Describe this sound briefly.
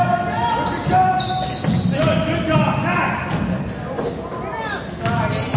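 A basketball being dribbled on a hardwood gym floor during live play, with indistinct shouting from players and spectators in the gym.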